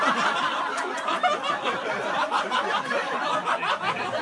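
A group of people laughing and chattering over one another.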